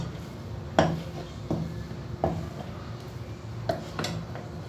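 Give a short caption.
Wooden spoon knocking and scraping against the sides of an aluminium cooking pot while stirring a stiff white mash: about nine sharp knocks at irregular intervals.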